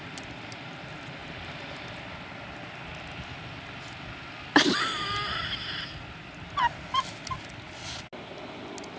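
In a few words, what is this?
dog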